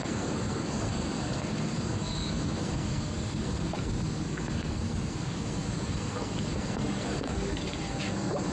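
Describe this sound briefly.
Steady wind noise on the microphone over water around an open bass boat, with scattered faint clicks.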